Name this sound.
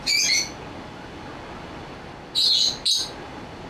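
parrot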